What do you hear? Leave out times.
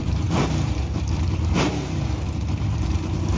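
Drag-race car engines running loud, revved up and down in two long pulls.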